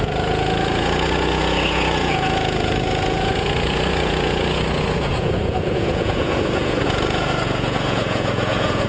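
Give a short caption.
Go-kart engine running on track, heard from on board, its pitch rising and falling again and again as the kart speeds up and slows through the corners.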